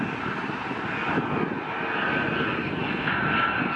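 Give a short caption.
FedEx Express Boeing 757 freighter's twin jet engines on landing approach.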